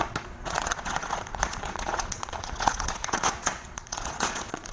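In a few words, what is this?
wrapping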